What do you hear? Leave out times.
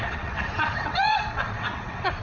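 High-pitched giggling laughter in short bursts.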